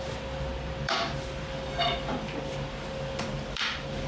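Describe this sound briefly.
Wooden rolling pin knocking and clacking on a wooden board as yufka dough is rolled out. The knocks come at irregular intervals.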